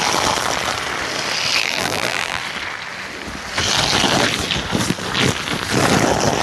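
Water from a garden hose spraying onto a rain jacket and trousers: a loud splashing hiss that swells and eases several times as the stream sweeps over the wearer.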